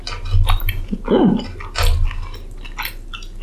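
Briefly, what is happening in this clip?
Close-miked chewing of a Flaming Hot fried pickle, its crumb coating crunching in many small crisp clicks.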